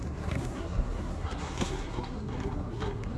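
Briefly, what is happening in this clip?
A hooked common carp splashing and thrashing at the surface as it is played toward the landing net, with short scattered splashes over a steady low wind rumble on the microphone.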